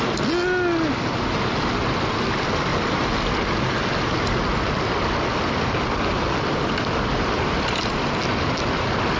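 Steady rush of river water pouring and churning over a concrete bank, with no pauses.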